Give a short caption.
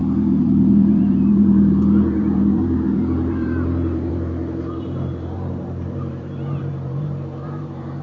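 Car engines running at low speed close by as cars crawl past.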